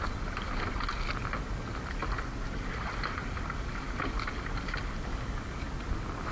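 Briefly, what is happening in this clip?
Sea water lapping and splashing around a small wooden outrigger canoe while a gill net is hauled in by hand, with many light scattered clicks and rustles from the wet net.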